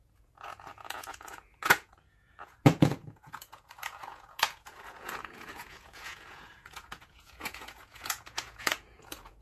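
Stiff plastic blister packaging being pried and torn open by hand, crackling and crinkling, with a couple of sharp cracks about two and three seconds in.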